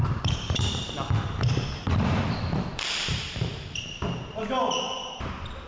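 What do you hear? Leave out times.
A basketball dribbled on a hardwood gym floor, with repeated sharp bounces and sneakers squeaking as the players cut and drive, in a large echoing gym.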